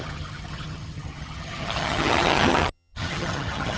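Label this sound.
ocean waves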